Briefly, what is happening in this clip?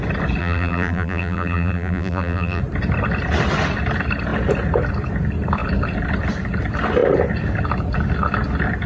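Mr. Coffee Iced and Hot single-serve coffee maker brewing: coffee trickling and pouring into a tumbler of ice over the machine's steady hum, with a few short pops.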